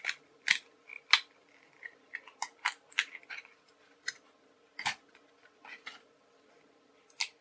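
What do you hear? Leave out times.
Stiff card and foam puzzle pieces being handled, pressed out and slotted together by hand: irregular sharp clicks and snaps.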